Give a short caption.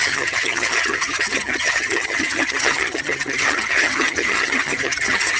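Thick soapy foam and water sloshing and swishing as a hand churns and scrubs toys in a washtub: a steady wet churning with many small splashes.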